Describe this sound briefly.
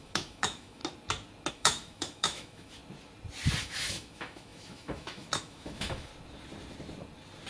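Hands and a wooden rolling pin working folded, laminated croissant dough on a floured bench.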